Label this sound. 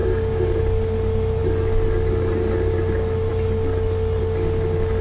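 background hum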